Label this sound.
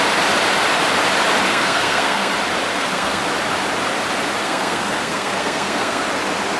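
water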